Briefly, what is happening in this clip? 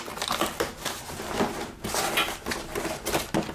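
A paper product label being torn and crumpled off a padded nylon carry bag: continuous crinkling and crackling with many sharp rips and snaps.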